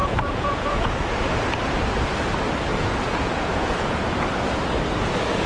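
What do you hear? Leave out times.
Waves washing onto a sandy beach, with wind buffeting the microphone.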